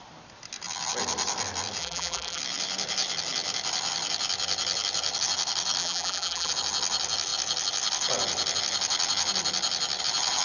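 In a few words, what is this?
chak-pur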